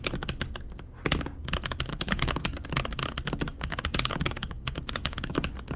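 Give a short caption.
Fast, continuous typing on an Alice-layout mechanical keyboard in an acrylic case, fitted with lubed and filmed Cherry MX Brown tactile switches.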